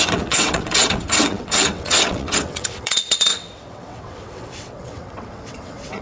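Socket ratchet wrench clicking in quick, even strokes, about four a second, as it loosens the lower mounting bolt of a pickup's rear shock absorber. Just past halfway it ends in a few sharper metallic clicks with a brief ring, then stops.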